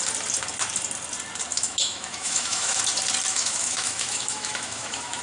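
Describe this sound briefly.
Vegetable balls deep-frying in hot oil in a kadhai.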